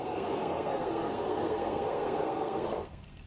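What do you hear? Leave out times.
Handheld butane kitchen torch burning with a steady, loud rushing hiss as its flame sears oiled mushroom slices in a pan.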